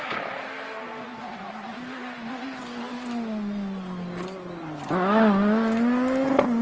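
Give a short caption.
Škoda Fabia S2000 rally car's 2.0-litre four-cylinder engine, revving hard through quick gear changes. The revs drop as it brakes for corners and climb again as it accelerates away.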